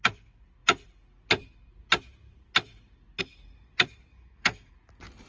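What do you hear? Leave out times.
Hammer blows on long steel sheets, about ten evenly spaced strikes, driving them into the soil beneath a cut earth block.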